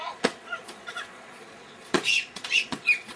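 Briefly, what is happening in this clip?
Boys shrieking and laughing in high-pitched voices, broken by several sharp smacks as they wrestle and swing a foam bat on a trampoline.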